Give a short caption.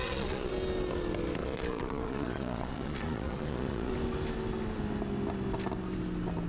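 Yamaha R6's inline-four sportbike engine under way.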